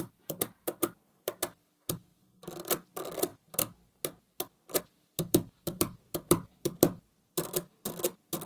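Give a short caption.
Small magnetic balls clicking sharply together, many separate clicks as strips of balls are snapped onto a magnet-ball structure.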